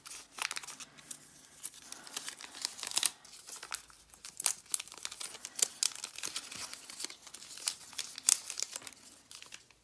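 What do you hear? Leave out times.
A paper trading-card pack wrapper being torn open by hand and crinkled, in a run of sharp rustles and rips.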